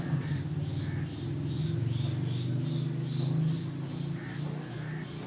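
Steady low hum of a clustered honey bee swarm, with a short high chirp repeating about three times a second over it.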